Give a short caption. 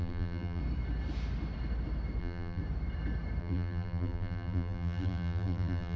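Diesel freight locomotives approaching: a steady low engine rumble that grows a little louder, with thin high steady tones over it and a few short rushes of noise.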